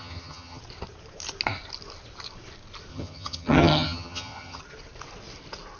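A person chewing noodles with the mouth closed, with small wet clicks of the mouth. About three and a half seconds in comes one loud breath blown out through pursed lips, as the spicy heat of the noodles builds.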